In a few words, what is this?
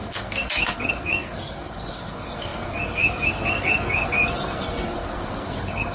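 air rifle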